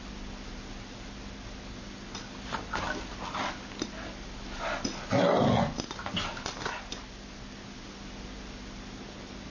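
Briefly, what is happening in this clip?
Small dog barking and yapping in two short bouts.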